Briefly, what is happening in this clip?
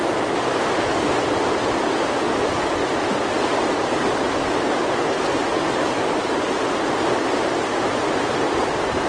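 Steady rushing roar of whitewater from a standing wave breaking in a river rapid, an even, unchanging wash of water noise.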